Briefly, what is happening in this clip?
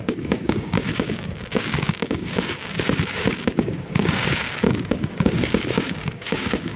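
Fireworks display.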